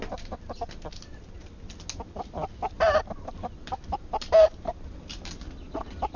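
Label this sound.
rooster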